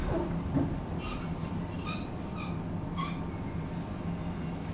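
Local train's wheels and brakes squealing as it slows into a station. Several high squeal tones come in about a second in and waver until near the end, over the train's steady running hum. A couple of knocks come at the start.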